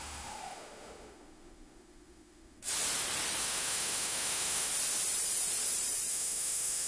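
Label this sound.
hissing breath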